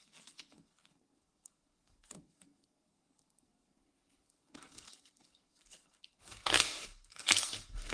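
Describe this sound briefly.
Hands kneading, pressing and poking teal glitter slime: dense runs of sticky clicks and crackles as the slime is squeezed and pulled.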